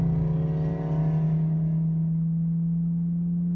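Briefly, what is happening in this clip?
A car's engine heard from inside the cabin at track speed, running steadily and rising and falling in pitch several times as the car accelerates down the straights and slows for corners.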